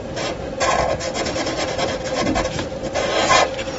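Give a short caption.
Felt-tip permanent marker drawing on paper, faint short scratchy strokes with pauses between them as circles and small features are drawn, over a faint steady hum.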